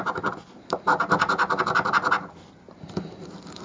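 A coin scraping the scratch-off coating of a lottery scratch card in rapid, even back-and-forth strokes, about nine a second. There is a short run right at the start and a longer one from about a second in to about two and a half seconds, then only faint scraping.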